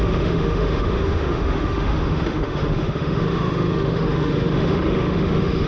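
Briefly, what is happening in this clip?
Motorcycle running at a steady cruise while riding on the road, its engine hum mixed with a dense rush of wind and road noise.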